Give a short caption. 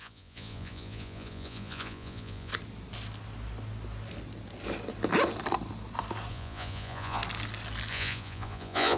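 Foam-bead clay and slime being peeled and squeezed by hand.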